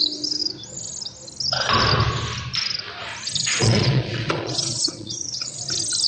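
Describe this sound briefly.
Nestling birds begging for food with rapid, high chirps repeated over and over while being hand-fed.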